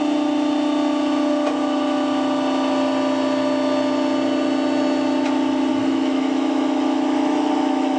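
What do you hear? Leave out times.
Clark horizontal baler's hydraulic power unit running: a 7.5-hp three-phase electric motor drives the hydraulic pump, giving a loud, steady hum of constant pitch as the platen ram makes its reverse stroke.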